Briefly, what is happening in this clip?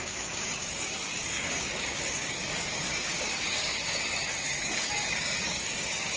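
Freight train of container flatcars and boxcars rolling past at close range: a steady noise of steel wheels running on the rails.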